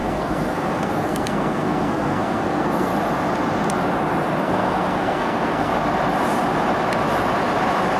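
MTR Island Line Metro-Cammell M-Train electric multiple unit approaching through the tunnel: a steady, loud running noise of wheels on rails, carried by the tunnel.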